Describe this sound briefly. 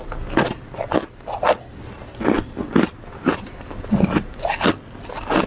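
Close-miked biting and chewing of flaky refrozen freezer frost.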